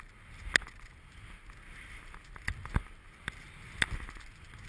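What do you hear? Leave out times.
A run down deep fresh powder snow: a steady hiss of snow rushing under a skier or rider, with sharp knocks and jolts scattered through it.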